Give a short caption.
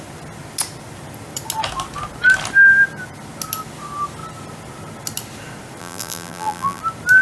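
A person whistling a short tune softly, in three brief phrases, with scattered faint mouse clicks.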